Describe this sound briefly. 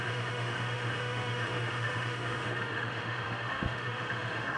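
Benchtop mini metal lathe running at speed: steady motor and gear hum with a whine from the spinning chuck.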